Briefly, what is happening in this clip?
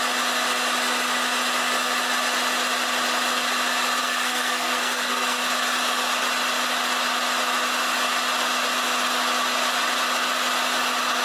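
Heat gun running steadily, blowing hot air over wet epoxy resin to push it into a wave: an even rush of air with a steady low hum.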